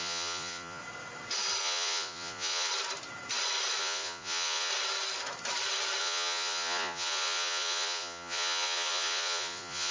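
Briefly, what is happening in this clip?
Jamieson boring bar's cutter cutting the inside wall of a spinning mesquite hollow vessel on a wood lathe, hollowing it out.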